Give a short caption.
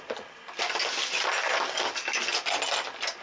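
Plastic toys clattering and knocking against each other and a clear plastic storage bin as hands rummage through it. There are two spells of busy clattering.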